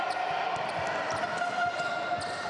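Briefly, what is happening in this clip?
Basketball game in play in a sports hall: a basketball bouncing on the court floor and players' shoes moving, with voices calling across the hall.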